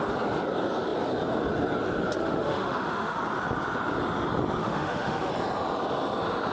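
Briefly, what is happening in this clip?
Hose-fed propane roofing torch burning with a loud, steady rushing noise as it heats the torch-down roofing membrane along the parapet base.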